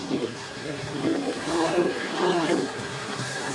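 Jet ski engine revving up and down several times in short throttle blips, over splashing water.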